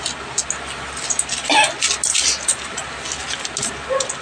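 Coins clicking against one another as they are picked up and stacked in small piles for counting, many light separate clicks, with one louder short sound about one and a half seconds in.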